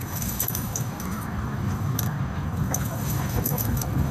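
Metal tags and harness fittings on playing dogs jingling and clinking, in scattered short jingles with the sharpest clink about two-thirds of a second in, over a steady low rumble.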